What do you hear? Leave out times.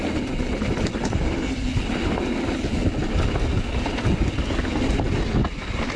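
Mountain bike descending a dirt trail at speed: wind buffeting the microphone over the tyres and the rattle of the bike on rough ground, with many small knocks and clatters throughout.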